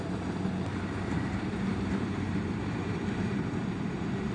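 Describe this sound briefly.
Kubota DC70 rice combine harvester working through the crop: a steady, loud engine hum with mechanical noise from the machine.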